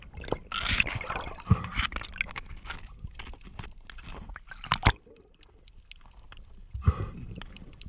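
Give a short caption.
Underwater sound picked up by a camera in the sea.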